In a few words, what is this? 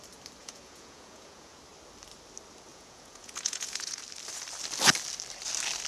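footsteps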